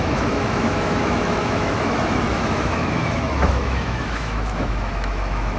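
Wheel loader's engine running with a steady low rumble as its bucket pushes into a snow bank.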